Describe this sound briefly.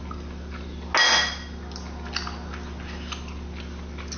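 Eating sounds: a utensil clicking and scraping against a pot of spicy rice cakes, with chewing, over a steady low electrical hum.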